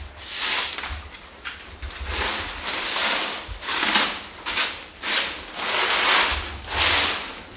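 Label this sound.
broom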